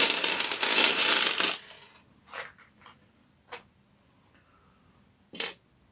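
Small Hilti powder-actuated nail-gun cartridges poured from their box onto a wooden table, clattering for about two seconds, then a few single clicks as they are moved about.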